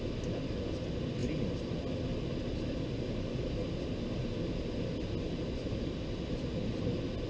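Steady low-pitched background noise inside the cockpit of a parked Boeing 757, with a few faint clicks.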